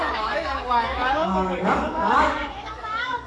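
Several people talking over one another: voices chatting.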